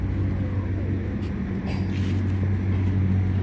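Steady low machine hum from running machinery, even in level throughout, with a few faint ticks over it.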